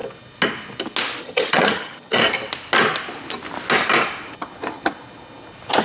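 Steel brake pedals and linkage rods of a John Deere 318 garden tractor being handled and worked by hand: an irregular string of metal clanks and clicks, two of them with a short metallic ring about a half and one and a half seconds in.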